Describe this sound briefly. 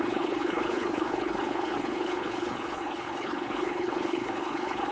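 Honda Super Cub 50 (AA01, carbureted) single-cylinder four-stroke engine and exhaust running steadily while riding.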